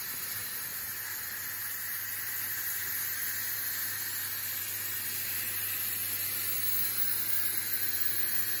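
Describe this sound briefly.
Electric pressure cooker letting off steam through its release valve.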